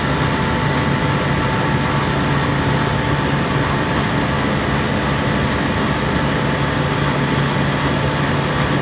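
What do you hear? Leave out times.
A compressor running steadily: a constant mechanical hum with a low drone and a few steady higher tones.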